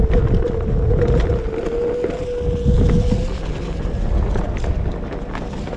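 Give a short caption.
Onewheel electric board's hub motor whining steadily while riding, its pitch wavering slightly as the speed changes, over a low rumble of wind on the microphone and scattered short clicks.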